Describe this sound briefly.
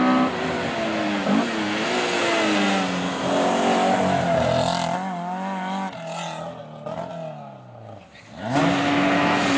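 Classic rally cars, among them a classic Mini, driven hard past the microphone one after another, engines revving up and dropping back through gear changes, with some tyre squeal.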